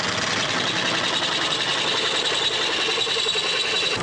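Hitachi benchtop drill press enlarging a hole in a steel pedal bracket, the bit cutting metal with a steady, loud, high-pitched grinding. Near the end the high cutting tone drops out and a lower sound takes over.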